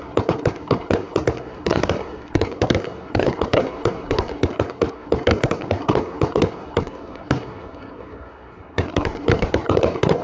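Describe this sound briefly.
Display-grade 1.3G fireworks going off in volleys of rapid, sharp cracks and bangs, with a few brief lulls between the clusters.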